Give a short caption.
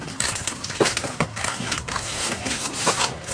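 Crinkling and rustling of the foil bags from bag-in-box cartons as they are handled and pressed into a floor locker, with irregular crackles and light knocks of cardboard. A steady low hum runs underneath.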